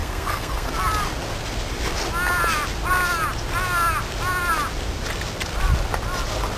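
A crow cawing four times in a row, evenly spaced, about two and a half seconds in, with fainter bird calls around it.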